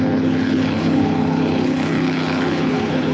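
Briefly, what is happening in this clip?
Tour airboat's engine and propeller running loud as it passes.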